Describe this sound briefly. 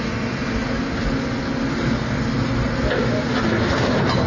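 Hidromek 140 crawler excavator's diesel engine running steadily under load, with a rising hydraulic whine as the arm works. A few loud clatters of broken stone and rubble dropping into a steel tipper truck bed.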